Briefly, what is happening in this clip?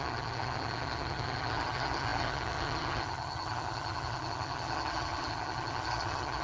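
Terex wheel loader's diesel engine running steadily, heard from inside the cab.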